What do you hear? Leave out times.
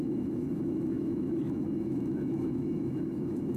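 Steady, even in-cabin roar of a Boeing 737-800 airliner in flight, its engine and airflow noise heard from a window seat over the wing.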